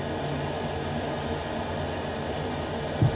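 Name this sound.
appliance hum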